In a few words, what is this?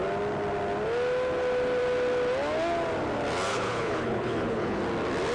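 motorcycle engine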